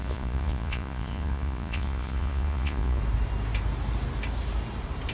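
Sparse, irregular sharp metallic ticks from a switched-off 2015 Yamaha R1's crossplane inline-four engine and exhaust, typical of hot metal contracting as it cools, over a low rumble.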